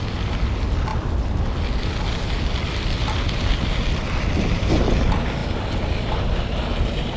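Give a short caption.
Steady rumble of wind on the microphone.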